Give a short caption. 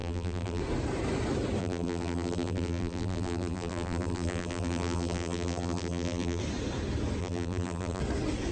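Freight cars of a manifest train, covered hoppers and tank cars, rolling past close by: a loud, steady rumble of steel wheels on the rails.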